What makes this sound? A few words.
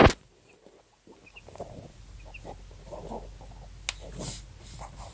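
hay rustling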